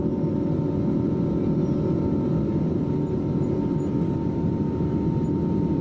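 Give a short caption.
Boeing 777-200 jet engines at takeoff thrust, heard inside the cabin from a window seat beside the engine: a loud, steady rush of engine noise with a steady high whine running through it.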